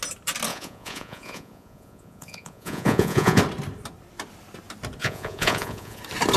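Coins clinking into a drink vending machine's coin slot, a couple of short beeps, then a can dropping with a loud clatter through the machine into the pickup bin, followed by knocks from the bin's flap as the can is taken out.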